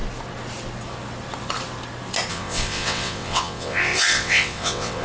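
A few light clicks and taps of things being handled in a kitchen, the sharpest about four seconds in, over a steady low hum.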